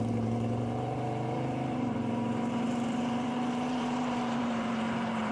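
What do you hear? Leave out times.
Hot-rodded 1960s Chevy II Nova's engine running at low speed as it pulls out.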